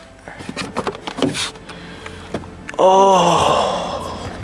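Small clicks and knocks of a car's interior door handle and door being opened. About three seconds in comes a short, loud voiced groan, over a rush of noise that slowly fades as the door swings open.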